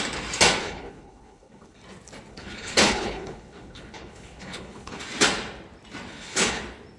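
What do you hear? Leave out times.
Steel headlock feed barrier clanking as the cows shift their heads in it.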